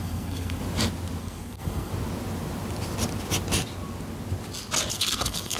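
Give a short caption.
Small paperboard box being opened and unwrapped by hand. A few soft clicks come first.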